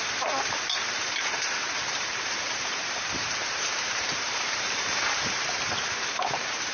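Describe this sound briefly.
Hands handling a marinated whole duck on a bamboo skewer and binding its feet with wire: sharp clicks and taps.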